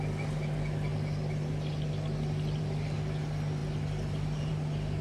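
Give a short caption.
Ship's diesel engines running steadily: a deep, constant hum with a low throb beneath it.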